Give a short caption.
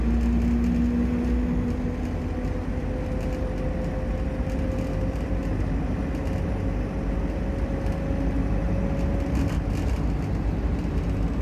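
Interior running noise of a 2008 Optare Solo M950 midibus on the move: a deep steady rumble from the diesel engine and road, with the engine note rising slowly as the bus gathers speed.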